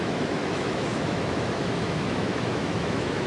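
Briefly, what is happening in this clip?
Steady rushing outdoor noise, even throughout, with no distinct events.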